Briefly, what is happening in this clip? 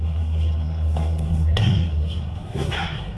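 A basketball bouncing on a concrete court: a handful of separate, irregularly spaced bounces, over a steady low rumble.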